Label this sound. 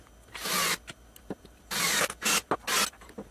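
cordless drill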